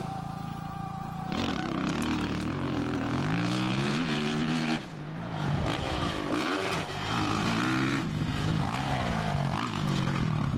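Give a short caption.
Motocross dirt bike engine revving hard, its pitch climbing through the gears and falling off again several times.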